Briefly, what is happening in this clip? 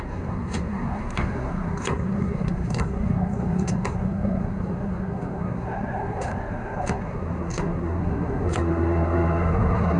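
Kitchen knife chopping green beans on a wooden chopping board.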